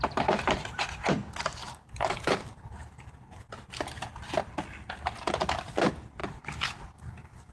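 Board game components handled in the box's plastic insert tray: an irregular run of sharp clicks, knocks and crinkles from a plastic CD jewel case and shrink-wrapped card decks being lifted out and set down. It dies away over the last two seconds or so.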